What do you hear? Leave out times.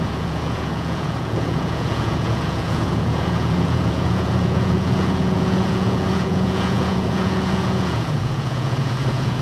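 Box truck engine heard from inside the cab while driving, over a steady hiss of rain and wet road. The engine tone climbs as the truck speeds up.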